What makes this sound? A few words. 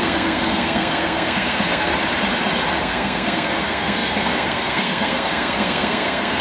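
train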